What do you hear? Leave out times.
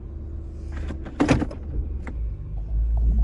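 Low rumble of the 2007 Toyota 4Runner's 4.7-litre V8 and drivetrain, heard inside the cabin while driving.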